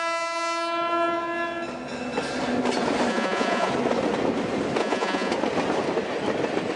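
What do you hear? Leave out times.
Passenger train cars rolling past close by, wheels clicking over the rail joints.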